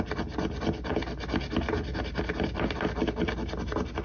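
A coin scratching off the gold scratch-off coating on a paper card: a quick run of short, irregular scratchy strokes, a few louder than the rest.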